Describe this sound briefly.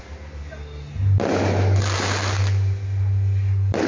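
Aerial fireworks display.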